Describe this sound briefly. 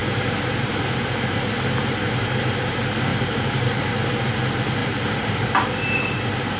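Steady fan noise with a few faint clicks.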